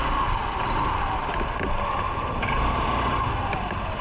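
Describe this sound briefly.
Motor scooter engine running as it is ridden slowly.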